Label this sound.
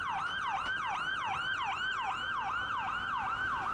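siren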